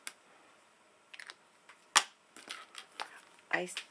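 Light plastic clicks and taps from handling a small ink pad and a clear acrylic MISTI stamping tool, with one sharp click about two seconds in.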